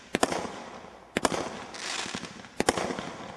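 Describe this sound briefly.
Brothers Pyrotechnics 'Ninjas Time' 19-shot combination roman candle firing.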